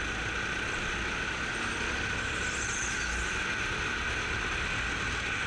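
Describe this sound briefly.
Go-kart heard from onboard while racing laps, its motor running steadily.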